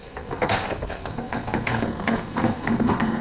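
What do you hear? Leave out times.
Dogs gnawing and chewing on bones, making irregular crunching and scraping clicks with a few louder knocks.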